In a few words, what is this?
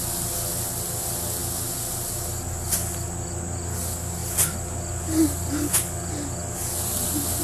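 insects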